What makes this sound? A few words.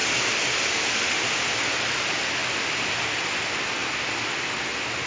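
water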